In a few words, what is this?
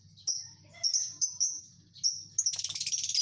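lovebird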